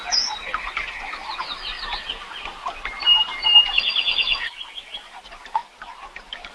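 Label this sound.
birdsong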